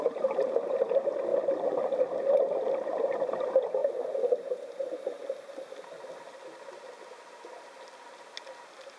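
Air bubbles from a scuba diver's exhaled breath gurgling underwater, heard through the camera housing. The bubbling lasts about five seconds, then fades out.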